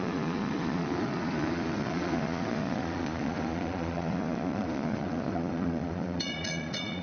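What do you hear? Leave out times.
PCC streetcar running past on its rails: the hum of its motors and wheels grows louder as it comes close and goes by. Two ringing clangs from its gong come as it passes.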